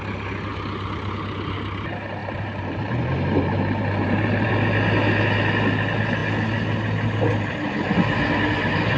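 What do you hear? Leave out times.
Heavy diesel engines of a Bharat Benz tipper truck and a JCB backhoe loader running, the engine note rising and falling several times as the machines work.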